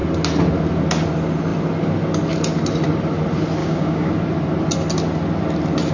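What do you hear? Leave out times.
Metal tongs clinking and scraping against a metal stockpot as chicken carcass pieces and thyme are lifted out of hot stock. The sharp, irregular clinks sit over a steady hum.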